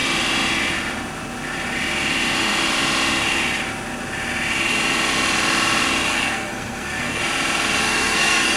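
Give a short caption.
Cincinnati No. 2 OM centerless grinder grinding a part in through-feed under flood coolant.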